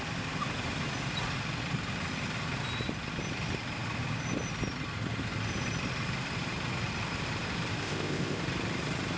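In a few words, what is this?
road traffic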